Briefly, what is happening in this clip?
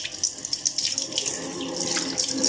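Water running from a tap into a bathroom sink, with irregular splashing as someone washes at the basin.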